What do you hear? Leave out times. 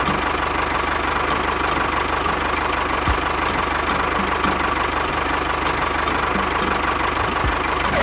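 An engine running steadily at an even speed, cutting in suddenly and stopping suddenly.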